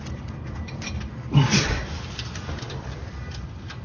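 A few light metallic clicks and taps as a V-band exhaust clamp is worked by hand around a flex coupler. There is a short low vocal sound, falling in pitch, about one and a half seconds in.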